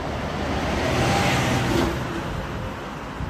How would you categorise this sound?
Soundscapes > Urban